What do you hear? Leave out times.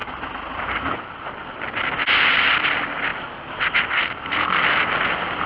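Adventure motorcycle ridden on a dirt trail, heard through heavy wind buffeting on the microphone.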